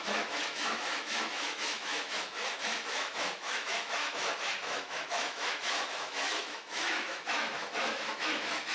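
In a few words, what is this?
kerfing plane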